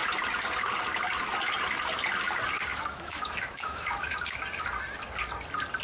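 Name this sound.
liquid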